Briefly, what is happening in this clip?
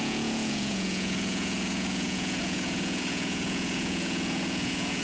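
Model airplane engine running on the ground, its speed stepping down and back up with the throttle.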